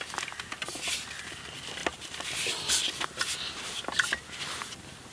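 Soft handling sounds of scone dough being worked on a wooden chopping board: flour sprinkled, the dough rolled out and a round cutter pressed in, with scattered taps and rustles and a couple of sharper knocks about one and a half and three and a half seconds in.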